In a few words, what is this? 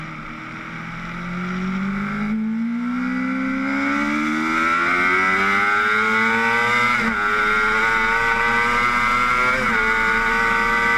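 motorcycle engine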